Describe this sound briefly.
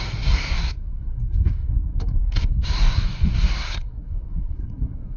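Light metallic clicks and clinks of small hardware being handled.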